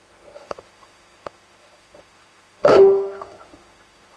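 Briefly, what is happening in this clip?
Underwater gurgling and small bubbling noises, heard through the water around a swimming spearfisher's camera.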